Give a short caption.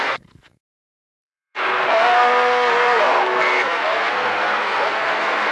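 CB radio receiver on channel 28 picking up a long-distance skip transmission. A weak, garbled voice sits buried in heavy static.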